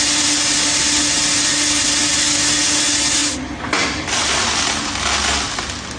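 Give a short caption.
Commercial drum coffee roaster running: steady fan and motor noise with a hum.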